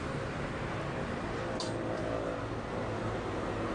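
Steady road traffic noise from passing cars, with one sharp click a little under two seconds in.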